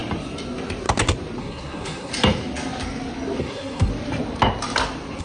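A large fish knife knocking and tapping on a wooden chopping block while skipjack tuna is sliced: about seven sharp knocks, a quick run of three about a second in, over a steady background noise.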